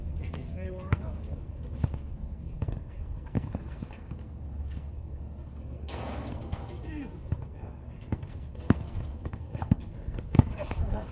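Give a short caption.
A basketball bouncing now and then on an outdoor asphalt court: single sharp bounces spread through, with no steady dribble rhythm.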